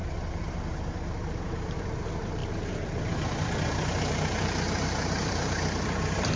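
Diesel engine of a Hamm DV+ 70i tandem asphalt roller idling steadily. About halfway through it is heard from outside the cab and sounds fuller and brighter. A single sharp knock sounds near the end.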